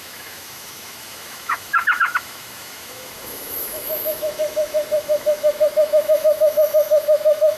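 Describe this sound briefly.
Owl calls: two short, higher calls.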